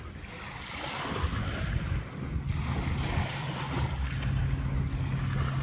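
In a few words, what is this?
waves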